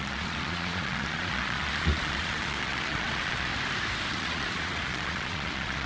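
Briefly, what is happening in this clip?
Heavy rain falling steadily, mixed with the hiss of car tyres on the wet road.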